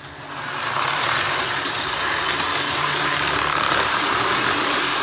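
Model railway train running past close by: its wheels rumble on the track over a steady motor hum, building to its loudest about three to four seconds in, then stopping abruptly near the end.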